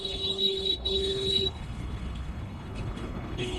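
Vehicle horn honking in street traffic: two longer blasts that stop about one and a half seconds in, then another horn near the end, over steady street noise.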